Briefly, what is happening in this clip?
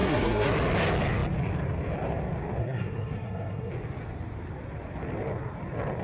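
Jet engine roar of an F-35 fighter flying past overhead.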